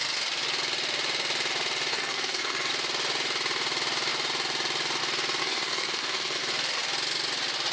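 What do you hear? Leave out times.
Motorcycle engine of a tricycle running steadily.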